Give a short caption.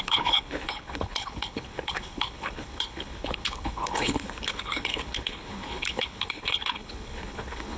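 A metal spoon clinking and scraping against a glass jar as soft fermented tofu is scooped out, mixed with close-up chewing and lip-smacking. Short sharp clicks come throughout.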